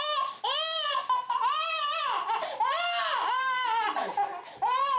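A baby crying hard: a string of high, wailing cries, each under a second long, broken by short catches of breath.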